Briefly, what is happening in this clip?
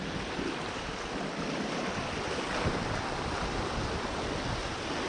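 Waves breaking and washing around shoreline rocks in a steady rush, with wind rumbling on the microphone.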